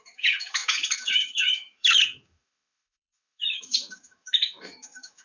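Budgerigars chattering with quick high chirps, with one loud sharp call about two seconds in; after a short pause the chirps pick up again, and a brief knock sounds near the end.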